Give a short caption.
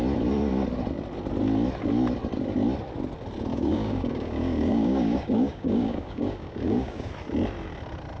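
Enduro motorcycle engine climbing a rocky trail, revving up and falling back over and over as the throttle is worked, with many short drops in power.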